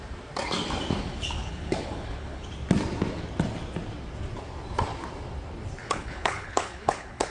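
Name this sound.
tennis ball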